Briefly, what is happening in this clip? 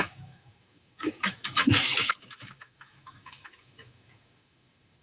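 Computer keyboard typing.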